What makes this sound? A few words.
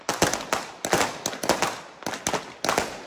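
fireworks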